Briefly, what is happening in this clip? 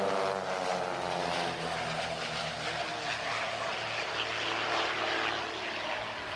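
Piston engines and propellers of three aerobatic biplanes flying past in formation, a steady drone whose pitch drops as they go by.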